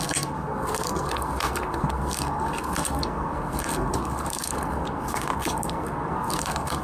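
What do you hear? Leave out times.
Hands squeezing and kneading clear glitter slime, with irregular sharp wet clicks and pops as trapped air bursts.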